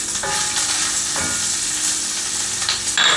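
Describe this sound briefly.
Chopped bacon sizzling steadily as it fries in a skillet.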